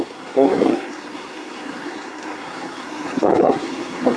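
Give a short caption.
A motorcycle running at low speed with a faint steady hum.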